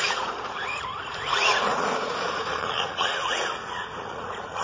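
Brushless electric RC car motor (TP Power 2100 kV on 6S) whining up and down in pitch several times as the throttle is pushed and eased during a speed run, over a steady hiss.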